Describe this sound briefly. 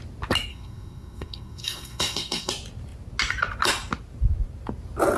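Hands handling small plastic toy containers.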